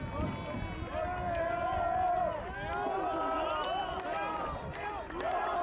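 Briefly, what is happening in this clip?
A babble of many overlapping voices as lacrosse players talk and call out to one another at once, with no single clear speaker.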